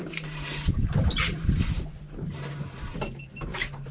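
Boat's engines idling with a steady low hum, under gusts of wind rumble and a few knocks about a second or two in.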